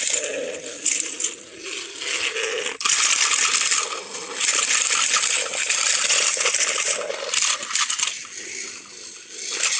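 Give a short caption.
Small battery-powered toy train engines running on plastic track, their gear motors whirring and wheels scraping as two engines push against each other head to head.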